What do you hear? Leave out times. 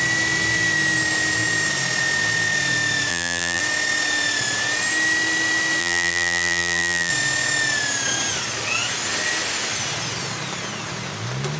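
Corded electric hand drill running and drilling into a painted metal frame post.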